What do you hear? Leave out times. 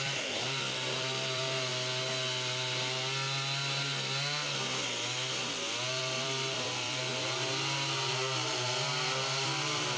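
Chainsaw running continuously, its engine note wavering up and down as it works on a fallen tree.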